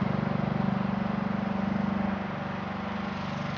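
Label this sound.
lawn mower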